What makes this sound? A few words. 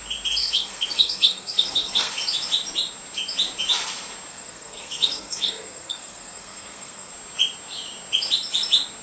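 goldfinch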